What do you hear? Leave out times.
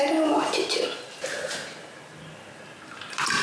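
A girl's quiet speech.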